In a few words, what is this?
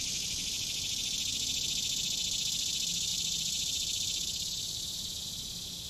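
cicada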